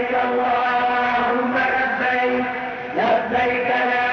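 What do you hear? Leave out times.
A man's voice chanting a devotional chant in long, held phrases on steady notes.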